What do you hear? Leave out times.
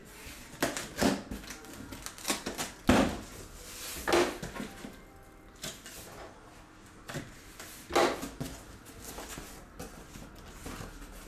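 Sealed cardboard hobby boxes being lifted out of a cardboard shipping case and set down on a table: a series of sharp knocks and cardboard handling.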